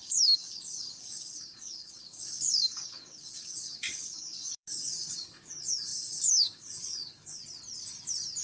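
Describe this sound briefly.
A flock of white-eyes (pleci) chirping together: a dense, continuous chatter of high, quick down-slurred notes.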